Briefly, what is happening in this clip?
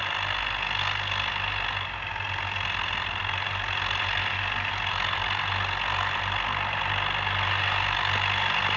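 Two UTB 650 tractors' diesel engines running steadily under load as they pull disc harrows over tilled soil, growing louder as they approach.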